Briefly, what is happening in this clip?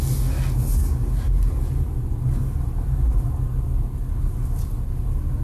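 Low, steady rumble of a car rolling slowly, heard from inside the cabin.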